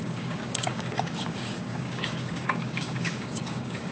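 Scattered faint clicks from a computer mouse being used to navigate menus, over a low steady hum.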